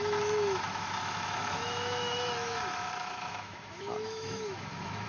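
Dump truck's diesel engine running while the raised tipper bed empties its load of soil, a steady hum whose higher whine cuts off about two-thirds of the way in. A drawn-out rising-and-falling tone comes three times, about two seconds apart.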